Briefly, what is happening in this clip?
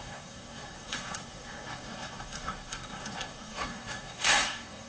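Kitchen clatter: light knocks of a knife cutting cabbage on a metal tray, one sharp clack and a dull thud.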